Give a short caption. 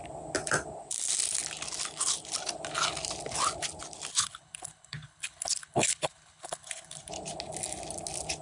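Glossy slime and its plastic squeeze container being handled.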